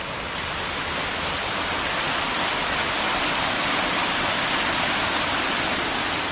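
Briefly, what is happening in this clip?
Small waterfall cascading over rocks into a stream.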